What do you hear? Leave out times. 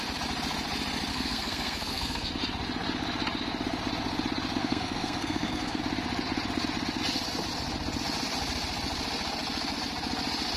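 Homemade engine-driven circular sawmill running steadily, its blade sawing through a log.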